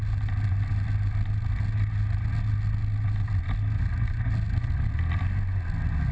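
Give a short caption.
Polaris 800 twin-cylinder engine of an off-road vehicle running under way on a trail, its note shifting up and down as the throttle changes.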